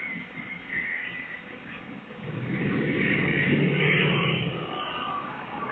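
Pickup truck engine running as the truck pulls into a driveway, faint and muffled through a doorbell camera's microphone; it rises about two and a half seconds in and fades again before the end.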